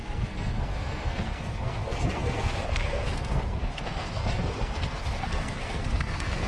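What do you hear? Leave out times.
Wind buffeting the microphone outdoors by the water: a gusty low rumble over a steady hiss, with no clear engine note.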